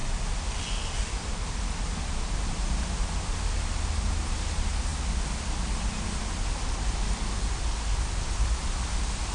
Ichimiyake Yasu-shi, Shiga-ken, Japan - Japanese bush warbler
Japanese bush warbler (uguisu, 鶯), pheasant (kiji, キジ), crow (karasu, カラス), and traffic sounds recorded on a Sunday afternoon with a Sony PCM-M10 recorder and Micbooster Clippy EM172 stereo mics attached to a bicycle handlebar bag.